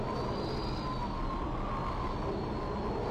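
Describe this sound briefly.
Storm wind at sea roaring steadily and buffeting the microphone, with a faint whistle that wavers up and down over it.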